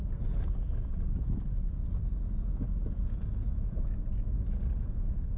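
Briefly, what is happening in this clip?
A car driving through city traffic with a steady low road and engine rumble.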